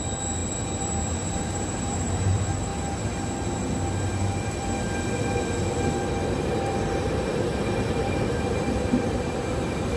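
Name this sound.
train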